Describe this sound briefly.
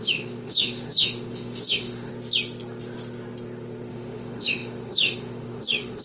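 Silkie chick peeping from its pipped egg: short, high, falling peeps in runs of three to six with pauses between, over the steady hum of the incubator.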